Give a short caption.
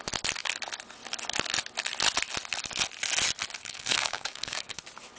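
O-Pee-Chee hockey card pack wrapper crinkling and tearing as it is opened by hand.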